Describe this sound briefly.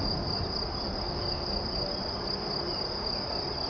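Crickets chirring steadily and high-pitched over the low rumble of a Boeing 747-400F freighter's engines at taxi power.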